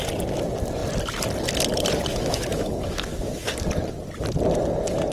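Irregular crunching and knocking with sloshing water, from breaking out ice and slush around a fyke-net trap's stake, over wind on the microphone.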